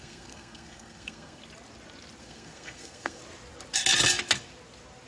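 Cooking clatter at a deep-fry stall: steel tongs handling fried shrimp over hot oil with a steady sizzle, then wooden spatulas scraping and knocking in a metal wok of sauce, loudest in one clattering burst about four seconds in.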